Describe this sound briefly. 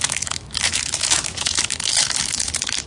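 A foil basketball trading-card pack wrapper being torn open and crinkled by hand.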